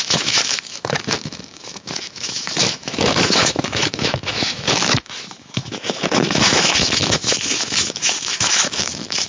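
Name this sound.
crinkling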